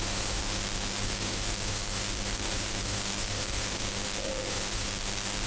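Sliced onions frying in hot oil in a pot: a steady sizzling hiss.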